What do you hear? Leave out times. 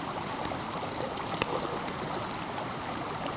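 Stream water running steadily, with a few brief ticks over it.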